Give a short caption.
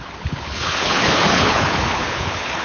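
Sea waves washing onto the shore.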